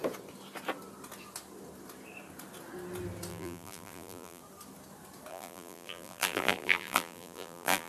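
Cooking oil poured from a plastic bottle into an empty aluminium wok, the bottle glugging briefly about three seconds in. A sharp knock at the very start and a few light clicks and knocks near the end.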